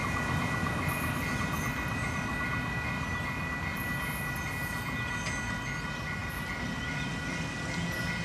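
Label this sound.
freight train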